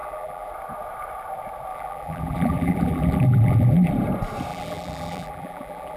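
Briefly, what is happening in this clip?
Muffled underwater sound heard through a camera's waterproof housing: a steady hum.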